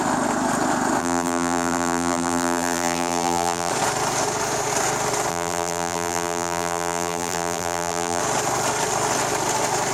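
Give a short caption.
Wheel Horse 856 garden tractor's 8 hp Kohler single-cylinder engine running steadily under load as the tractor pushes snow with its front blade.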